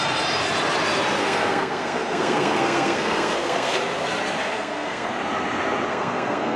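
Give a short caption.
Airbus CC-150 Polaris (A310) jet airliner on low final approach.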